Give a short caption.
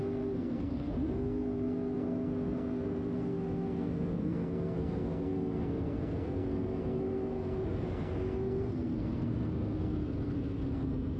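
Street stock race car engine heard from inside the cockpit on a dirt track, held at steady revs with two brief lifts of the throttle.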